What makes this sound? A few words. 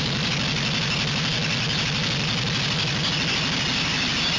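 car engine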